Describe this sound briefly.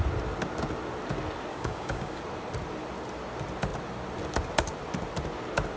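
Typing on a laptop keyboard: irregular, light key clicks.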